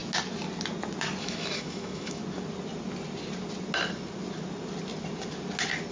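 A few sharp clinks of metal against a glass mixing bowl as a large can of pumpkin puree is tipped and scraped out into it. The loudest knock comes about three and a half seconds in and a small cluster near the end, over a steady low hum.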